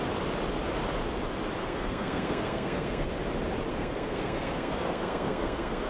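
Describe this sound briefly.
Ocean surf breaking and washing up a sandy beach, a steady rush of waves without a break, with wind rumbling on the microphone.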